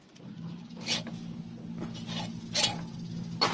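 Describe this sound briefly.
Metal clinks and scrapes of air-cooled motorcycle engine parts being handled.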